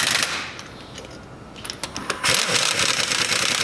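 Air impact wrench hammering on the bolts of a tractor transmission cover: a short burst at the start, a brief blip about one and a half seconds in, then a longer run of rapid hammering from about halfway through.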